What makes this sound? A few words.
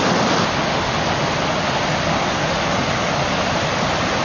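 stream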